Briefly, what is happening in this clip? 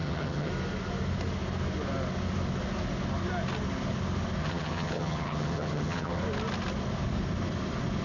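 A steady low engine hum that neither rises nor falls, with faint voices around it.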